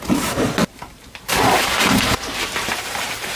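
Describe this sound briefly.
Packaging being handled as a speargun is unwrapped from bubble wrap in a cardboard box.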